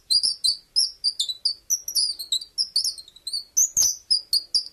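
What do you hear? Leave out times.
Twist-type bird call, a metal eye bolt turned against a wooden plug, squeaking out rapid, high, bird-like chirps and twitters.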